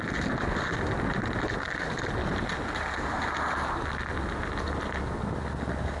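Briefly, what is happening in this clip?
Snow and ice crunching and crackling under a slow-moving vehicle, over the steady low hum of its engine. The crunching fades gradually as the vehicle slows.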